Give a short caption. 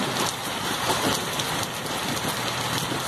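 Hail and rain pelting a wet asphalt road and the ground.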